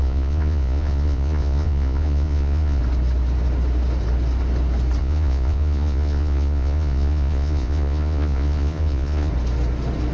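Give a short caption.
A tractor's diesel engine running steadily as the tractor drives, heard close from the hood, an even low drone that never breaks.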